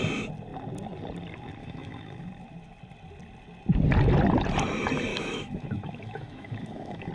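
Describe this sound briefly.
Scuba diver breathing through a regulator underwater.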